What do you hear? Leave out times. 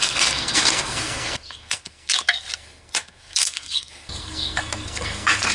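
Machete chopping dry softwood into kindling.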